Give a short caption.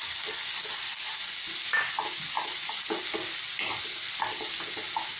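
Chopped onions sizzling in hot coconut oil in a nonstick kadai, with a steady hiss, while a wooden spatula stirs them, scraping and tapping against the pan in short irregular clicks.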